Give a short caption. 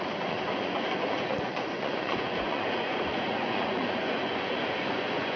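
Freight train cars rolling past.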